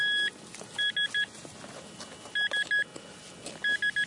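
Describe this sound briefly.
Metal-detecting pinpointer beeping while it is probed in a freshly dug hole.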